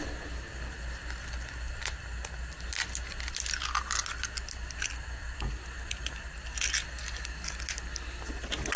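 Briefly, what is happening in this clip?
Scattered sharp clicks and taps with a few short rustles of things being handled by hand.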